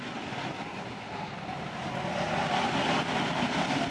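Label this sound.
race cars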